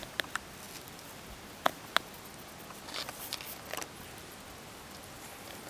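Young hedgehog nosing around a shoe in grass: a few sharp clicks, the loudest two close together about one and a half seconds in, then a short run of soft crackling rustles.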